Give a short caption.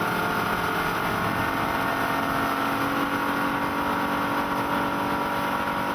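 Suzuki 175 HP four-stroke outboard pushing a Sea Fox 236 walk-around boat at planing speed.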